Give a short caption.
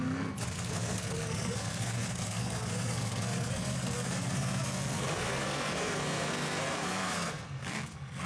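Monster truck engines running and revving, rising and falling in pitch, with long stretches of loud full-throttle noise.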